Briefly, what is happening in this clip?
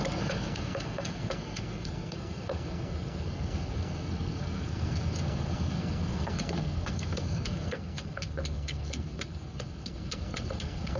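Wooden pestle knocking and grinding in a tall clay mortar as chopped fruit is pounded.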